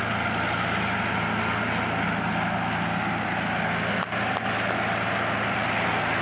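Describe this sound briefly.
Tractor diesel engine, the Mahindra 575 DI nearest, running steadily at high revs while pulling hard in a tug-of-war against another tractor.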